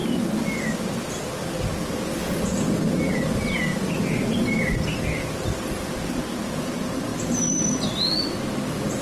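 Small birds chirping in short, scattered notes, with a louder sweeping call about seven and a half seconds in, over a steady low background noise.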